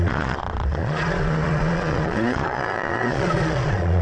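Kawasaki Ultra 300X jet ski's supercharged four-stroke engine running hard over rough chop. Its pitch dips and climbs back up twice. Water spray and wind hiss run through it, with a sharp splash about half a second in.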